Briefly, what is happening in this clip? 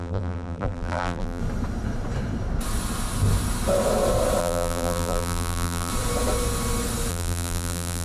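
Commuter train stopping at a station.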